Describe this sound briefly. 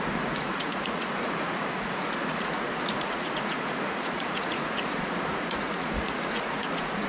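Steller's jay feeding at a dish feeder of sunflower seeds: scattered light clicks and taps of its bill on seeds and the dish.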